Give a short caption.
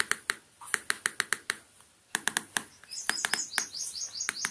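Keys of a Jio Phone's keypad being pressed in quick multi-tap clusters of three to five short presses, each cluster picking one letter as a word is typed.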